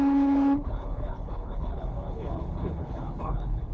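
A vehicle horn sounding one long steady blast that cuts off abruptly about a second in. Then steady low road and engine rumble inside the truck cab.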